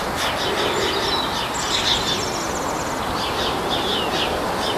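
Small birds chirping and calling in short, scattered notes, with a quick high trill about two seconds in, over a steady outdoor background hiss.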